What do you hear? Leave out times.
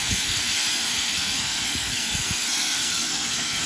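JNR C12-class 2-6-2 tank steam locomotive pulling away with its cylinder drain cocks open.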